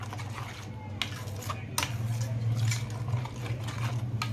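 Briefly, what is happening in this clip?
A spoon stirs a thick, wet spice paste in a stainless steel plate, with repeated scrapes and clicks of the spoon against the metal. A steady low hum runs underneath.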